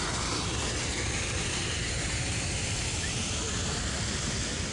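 Fountain jets spraying and splashing into a basin, a steady hiss that eases off about two seconds in, over a low rumble.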